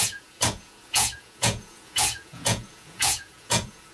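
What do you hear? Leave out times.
Air-driven transfer pump of a polyurethane spray rig stroking steadily.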